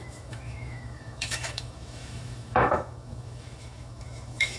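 Light clatter of a plastic measuring spoon and bowl while salt is spooned into warm water: a few soft clicks, one sharp knock about three seconds in, and a short clink near the end.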